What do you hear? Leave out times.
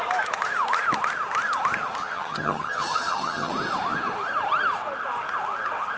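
Emergency vehicle siren sounding a fast yelp.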